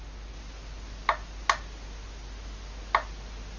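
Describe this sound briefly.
Push buttons on a UYUE 946-1010 preheater's temperature controller clicking as they are pressed to set the target temperature: three separate clicks.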